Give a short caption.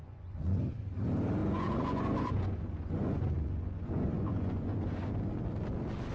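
4-litre Rover V8 in a hot rod accelerating hard under load, the revs climbing several times with short dips in between as it goes up through the gears.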